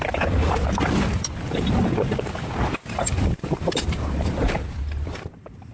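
Workshop handling noises: irregular knocks and clinks of metal parts and tools as an engine and gearbox are fitted onto a wooden motorcycle frame, over a low steady hum. The sounds thin out and grow quieter near the end.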